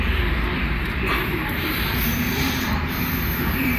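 Steady low background noise with no distinct mechanical event. A faint voice sounds in the distance around two seconds in.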